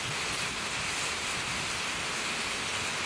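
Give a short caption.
Strong thunderstorm wind blowing hard and steadily, with gusts buffeting the microphone in an uneven low rumble.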